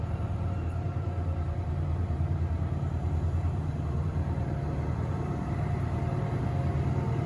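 Class 68 diesel-electric locomotive's engine running, a steady low rumble with a fast pulse, as the locomotive moves slowly past on the end of its coaches.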